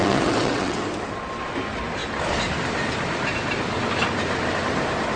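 Heavy waste-processing machinery running steadily, with shredded refuse spilling off a discharge conveyor onto a heap; the noise drops a little after about a second and then holds even.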